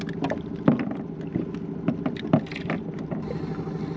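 Clicks and knocks of a fish and fishing tackle being handled in an inflatable boat, with sharper thumps about a second and two and a half seconds in, over a steady low hum.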